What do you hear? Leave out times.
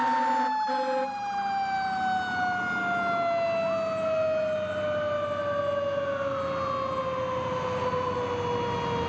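Fire truck siren wailing: several rising wind-ups and falls.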